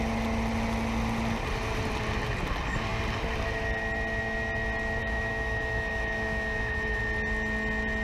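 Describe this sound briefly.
Race-prepared Nissan Sentra's engine heard from inside the cockpit, running hard at high revs with its pitch slowly climbing, over a steady rush of road and wind noise.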